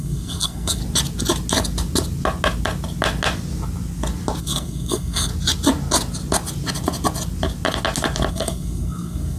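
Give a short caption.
A plastic stick scratching and scraping pressed powder eyeshadow out of a palette pan.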